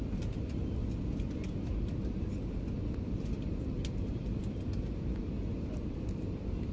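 Steady low rumble of an airliner's jet engines and rushing airflow heard inside the passenger cabin during the descent to land, with a faint click near the middle.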